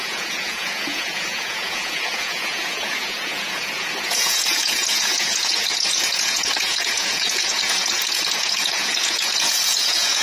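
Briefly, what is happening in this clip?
Potato strips deep-frying in a pan of hot oil.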